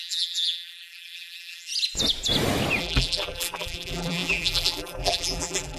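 Small birds chirping in many short, high, quick calls; about one and a half seconds in, a steady outdoor background hiss comes up beneath them.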